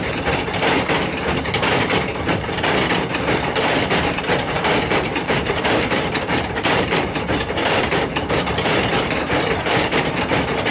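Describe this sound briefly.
Motor-driven stamp mill's pestles pounding red chili pepper in mortar pits, a fast, continuous, rhythmic clattering thud that sounds like a train running.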